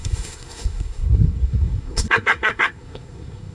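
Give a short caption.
Hand-blown duck calling close by: first several long, raspy, wavering calls.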